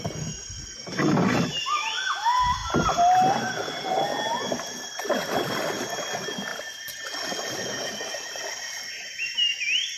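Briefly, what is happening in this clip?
A small motorboat's engine running loud as the boat travels upriver.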